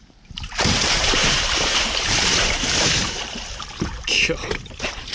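Heavy splashing and sloshing in shallow water as a large alligator gar is handled at the water's edge. It starts suddenly about half a second in, stays loud for some three seconds, then dies down.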